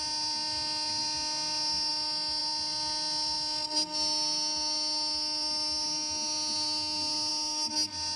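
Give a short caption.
A 2.2 kW, 24,000 rpm CNC router spindle with an end mill milling a pocket in 20 mm aluminium plate: a steady high whine over the cutting noise.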